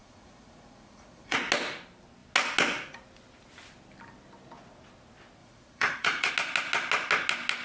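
Wooden mallet striking a chisel, chopping out a small mortise: two pairs of sharp knocks about a second apart, then a quick run of about fourteen taps, some seven a second, near the end.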